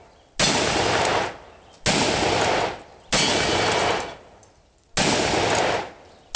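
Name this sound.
revolver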